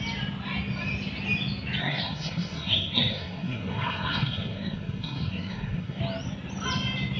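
Birds chirping and calling, many short high calls and quick whistled glides overlapping, over a steady low hum.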